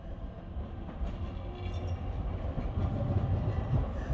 Station Building, Cathedral Street, Baltimore, MD - Light Rail and Traffic
A recording of Baltimore's Light Rail public transit as well as local traffic driving over the Light Rail tracks. Sounds from the nearby demolition preparation at the Dolphin Building can be heard as well. This was recorded using a Zoom H4n recorder.